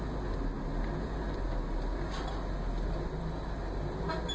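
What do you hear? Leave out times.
A vehicle driving along a road: steady engine and road noise with a low rumble.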